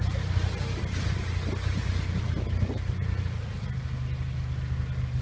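Side-by-side UTV engine running steadily as the vehicle drives along a dirt trail, heard from aboard; its pitch steps up slightly about four seconds in.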